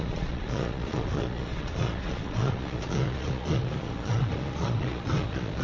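Plastic sheet rustling and crackling as it is handled and smoothed by hand, in soft scattered crackles.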